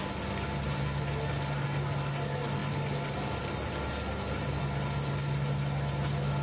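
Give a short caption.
Volute screw press sludge dewatering machine running: a steady low electric drive hum over mechanical noise.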